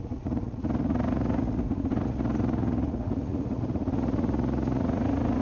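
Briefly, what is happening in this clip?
Dirt bike engine running hard on a rough dirt track, loud throughout, with many short knocks from the bumps.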